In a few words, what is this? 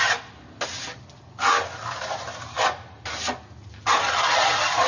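putty knife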